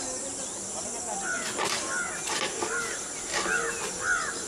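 Birds giving short, repeated arched calls that grow busier after about a second and a half, over a steady high-pitched insect drone. Two sharp knocks about two seconds in are the loudest sounds.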